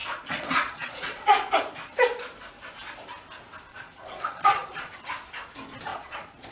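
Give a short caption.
A dog giving short, high yips and whines as two dogs greet and play.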